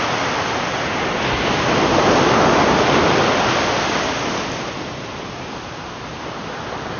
台東海濱公園, Taitung City - the waves
Waterfront Park, Beach at night, The sound of aircraft flying
Zoom H2n MS + XY